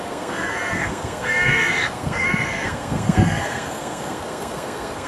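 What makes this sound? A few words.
crow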